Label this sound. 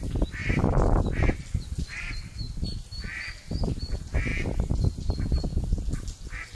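duck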